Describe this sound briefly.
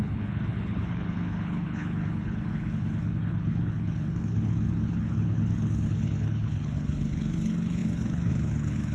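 A motor or engine running steadily at a fixed pitch, a low hum.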